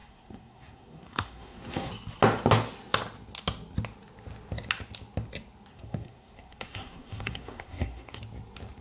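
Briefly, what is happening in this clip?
A thin metal blade scraping and clicking along the seam of a screwless plastic remote-control case as it is pried at, with a few louder plastic clicks and cracks where the snap-fit halves resist.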